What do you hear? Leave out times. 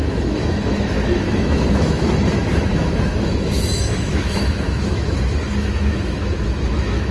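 Freight train's covered hopper and tank cars rolling past close by, a steady heavy rumble of wheels on rail with brief high-pitched wheel squeals now and then.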